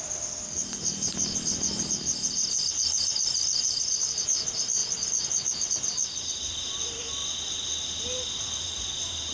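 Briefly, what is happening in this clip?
Night insects chirping steadily in high-pitched bands.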